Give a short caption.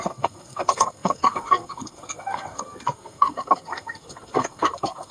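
Steel spoon scraping and tapping against a non-stick kadai and a plate while roasted cashews and raisins are scooped out of hot ghee: faint, irregular clicks and scrapes, with a few sharper taps.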